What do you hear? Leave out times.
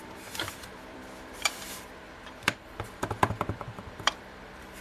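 Light clicks and taps of crafting tools being handled: a foam stamping mat set down.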